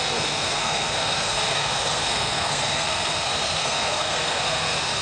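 Lockheed Martin F-35A Lightning II's single Pratt & Whitney F135 turbofan running at taxi power as the jet rolls past close by: a steady rushing roar with a high whine held on one pitch.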